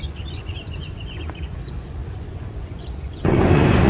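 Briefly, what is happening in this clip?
Rear-engined regional jet flying past low on landing approach.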